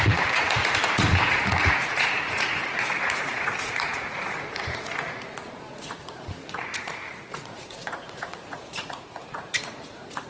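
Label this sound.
applause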